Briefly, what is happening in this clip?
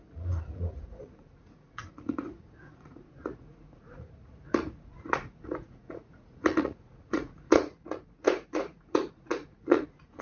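A person chewing broken slate pieces coated in red paste, close to the microphone.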